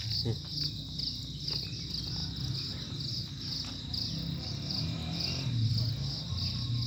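Insect chorus: a high, steady buzzing that swells and fades about twice a second.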